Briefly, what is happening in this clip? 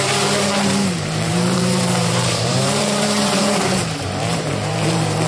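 Husqvarna 545RX two-stroke brushcutter fitted with a trimmer-line head, running at cutting speed as it trims weeds from between brick paving stones.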